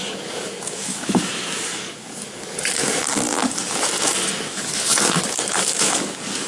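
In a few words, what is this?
plastic wrapping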